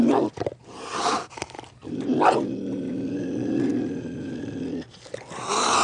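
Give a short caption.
Animal growls and roars in a string of rough calls, some loud and short, some lower and drawn out, with brief gaps between.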